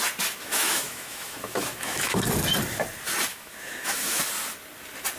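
A door being opened: a run of knocks, scrapes and rattles, with one louder thump about two seconds in.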